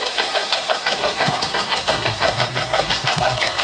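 Spirit box sweeping through radio stations: a run of choppy static chopped up about ten times a second.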